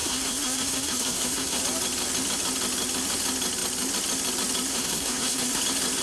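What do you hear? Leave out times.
An engine running steadily at an even speed, with a constant hum.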